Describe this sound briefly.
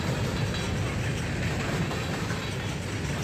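Freight train of covered hopper cars and tank cars rolling past at close range: a steady, unbroken rumble of steel wheels on the rails.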